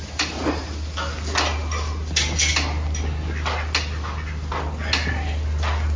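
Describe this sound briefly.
Irregular sharp clicks and knocks over a steady low hum.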